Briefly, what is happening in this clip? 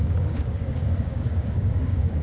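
City street ambience: a steady low rumble.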